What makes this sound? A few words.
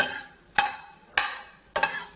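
ladle stirring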